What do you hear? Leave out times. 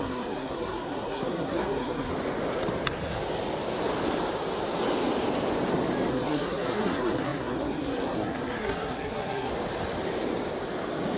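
Surf breaking and washing over rocks, a steady rushing that swells and eases, with wind buffeting the microphone.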